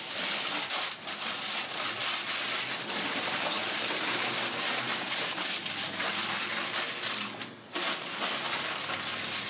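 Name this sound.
aluminium foil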